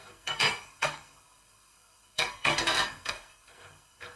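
Frying pan and utensils clinking against metal on a gas stove: a couple of single clinks, then a quick clatter of several knocks about halfway through, and a few softer taps near the end.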